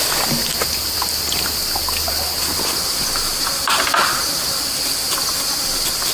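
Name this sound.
insects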